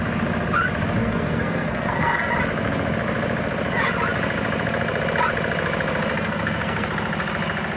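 Two-wheel hand tractor engine running steadily under load as it pulls a bladed tilling implement through wet paddy mud.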